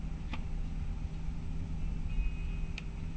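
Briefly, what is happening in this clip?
Inside a bus driving at highway speed: a steady low rumble of engine and road with a constant engine hum.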